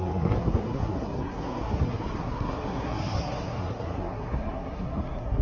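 City street traffic: a steady low rumble of passing vehicles, with wind buffeting the microphone.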